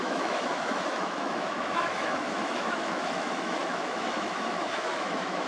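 The MV Coho car ferry passing close by under way: a steady, even rush of engine noise and water washing along its hull.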